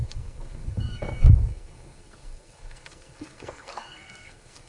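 Canoe paddling on calm water: paddle strokes and a knock against the hull about one and a half seconds in, then quieter gliding. Two brief faint high-pitched sounds come about a second in and near four seconds in.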